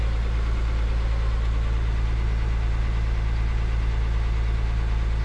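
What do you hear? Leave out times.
Farm machine's engine idling steadily, heard from inside the cab, with the freshly recharged air conditioning running and its blower pushing cold air from the roof vents.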